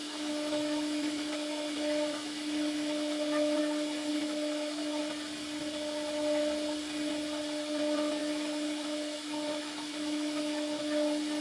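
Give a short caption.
CNC router spindle whining at a steady high pitch as a profile cutter carves a beaded moulding into a wooden panel, with the hiss of the bit cutting wood. The level swells and eases as the cutter moves along the curve.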